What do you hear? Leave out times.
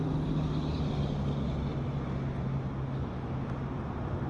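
Steady rushing noise of nearby road traffic.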